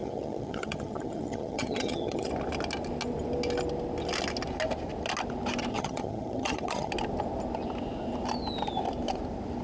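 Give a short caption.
Clicks, rattles and light scrapes from handling an open tackle case of chatterbait lures, the metal-bladed lures and hooks jangling and knocking together as they are picked through.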